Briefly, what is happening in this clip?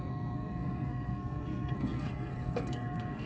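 A steady electric hum made of several held tones. A few light knocks break it.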